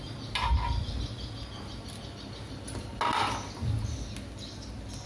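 A few handling knocks from monitor stand parts being fitted: a soft knock about half a second in and a sharper clack about three seconds in.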